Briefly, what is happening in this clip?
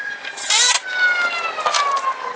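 Wooden framing lumber knocking and clattering as boards of a playhouse frame are handled and set in place.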